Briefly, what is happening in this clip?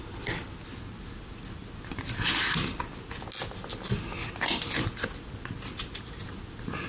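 Tarot cards being shuffled and handled: repeated short papery snaps and rustles of the deck in the hands.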